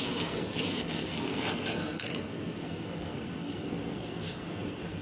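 Steel spoon stirring and scraping in an aluminium pot of milk, with a few clinks of metal on metal about two seconds in, then quieter.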